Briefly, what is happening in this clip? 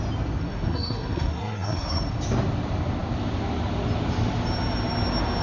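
Diesel engine of a London Transport RF-type AEC Regal IV single-deck bus running as it drives slowly away across the forecourt.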